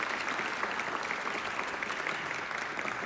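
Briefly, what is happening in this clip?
The last chord of a wind ensemble fades out in the hall's reverberation.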